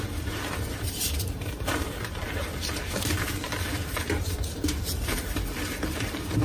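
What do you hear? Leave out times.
Hands squeezing and crumbling reformed gym chalk into loose powder: a steady stream of soft crunches and crumbles.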